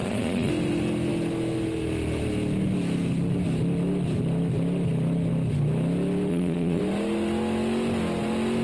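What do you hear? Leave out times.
Dirt-track stock car's engine heard from inside the cockpit under race power.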